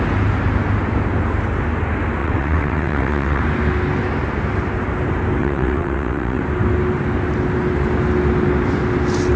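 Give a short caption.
Steady hum of busy road traffic.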